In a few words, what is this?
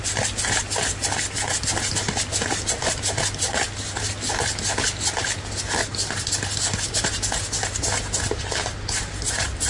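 playing cards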